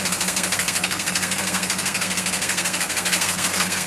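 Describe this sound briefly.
Over-the-row olive harvester at work: its shaker rods beat through the olive canopy in a fast, even rhythm over the steady run of its engine.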